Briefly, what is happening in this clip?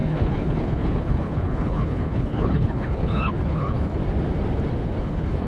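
Sea surf breaking on a beach, a steady rushing noise, with wind on the microphone.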